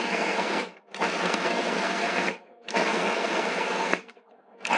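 Food processor motor pulsing on pieces of chicken, running in bursts of about a second and a half with three short stops between them, chopping the meat down.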